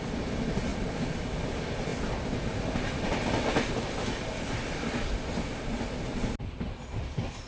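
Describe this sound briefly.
A passenger train's coach running at speed, heard at an open doorway.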